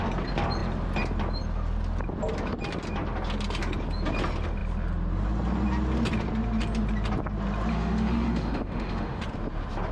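Old fire truck driving slowly: its engine running steadily, the note shifting about halfway through, under constant rattling and clanking from the truck's body and pump gear.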